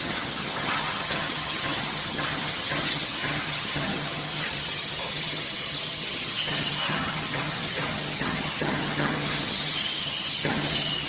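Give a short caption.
CNC router with a carousel automatic tool changer running: a steady hiss throughout.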